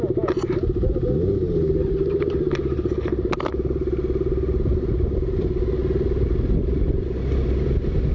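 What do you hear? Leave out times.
Suzuki GSX-S750 motorcycle's inline-four engine idling steadily, with a few light clicks over it.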